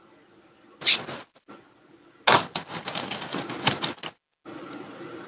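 Nail foil being handled and pressed onto a rock with gloved fingers: a sharp click, then a louder one, followed by a couple of seconds of crackly rustling.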